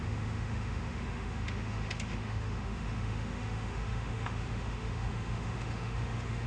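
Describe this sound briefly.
Steady low rumble of cars on the move: engine, tyre and road noise.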